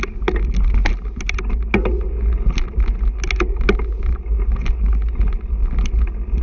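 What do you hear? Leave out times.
Mountain bike rolling fast over a gravel and dirt trail, heard from a camera on the bike or rider: a steady low rumble of wind and tyres, broken by frequent sharp knocks and rattles as the bike hits bumps.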